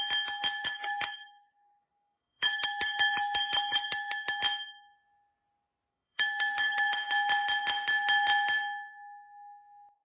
Sound effects > Objects / House appliances
Glass - Toast
A glass hit by a dessert spoon. Is there another way to grab your guests' attention? * No background noise. * No reverb nor echo. * Clean sound, close range. Recorded with Iphone or Thomann micro t.bone SC 420.